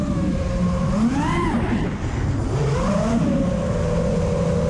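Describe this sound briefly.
Electric motors and propellers of a radio-controlled aircraft, heard from its onboard camera: a loud, steady whine that swoops up and down in pitch with the throttle.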